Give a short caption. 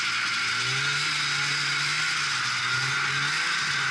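Polaris Indy Sport 340 snowmobile's two-stroke engine running as the sled moves along the trail.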